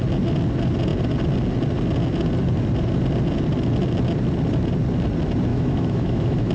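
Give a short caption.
Boeing 737 cabin noise in flight from a window seat over the wing: a loud, steady rumble and rush of the jet engines and airflow.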